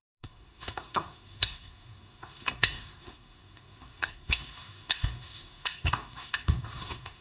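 Wooden rolling pin knocking and rolling on a granite countertop as dough is rolled out: irregular clacks and dull thuds, beginning about half a second in.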